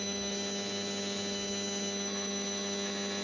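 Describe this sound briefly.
Signal of a 4G cell tower made audible by an RF meter: a steady buzzing hiss with a low hum and a few thin high tones, unchanging.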